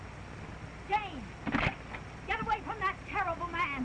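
Speech: a person's voice, heard in short phrases over the steady hiss of an old film soundtrack.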